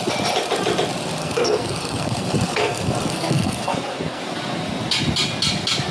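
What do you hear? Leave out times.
Metalworking workshop noise.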